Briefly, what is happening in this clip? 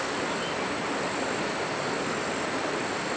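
Hand-tool work on bamboo.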